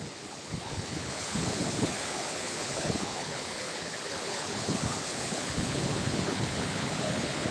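Floodwater pouring over a lake's overflow weir (kodi) and rushing through the channel below, a loud, steady roar of water that builds during the first second and then holds.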